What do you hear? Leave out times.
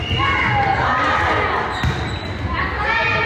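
Volleyball rally in a gym: the ball struck by hand.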